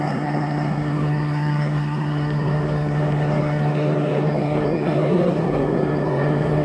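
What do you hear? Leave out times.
Rousselet Robatel DRC50 stainless vertical-axis decanter centrifuge, belt-driven by an electric motor, running with a steady whir and hum.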